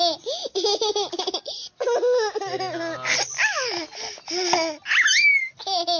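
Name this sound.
child laughter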